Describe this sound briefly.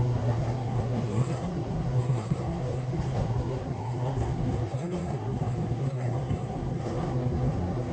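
Running noise of an Utsunomiya Line electric commuter train, heard from inside the carriage: a steady low rumble of the wheels on the rails.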